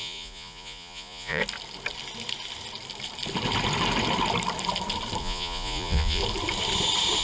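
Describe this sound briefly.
Underwater sound heard through a camera housing.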